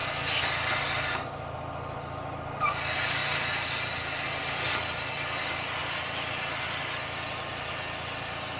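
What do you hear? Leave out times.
Thermal Dynamics/ESAB Cutmaster 40 plasma cutter's arc hissing steadily as it cuts metal along a straight-edge guide.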